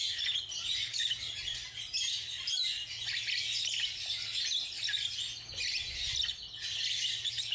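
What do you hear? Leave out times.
Lovebirds chattering.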